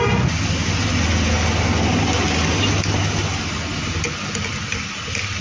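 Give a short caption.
Steady background traffic hum of passing vehicles.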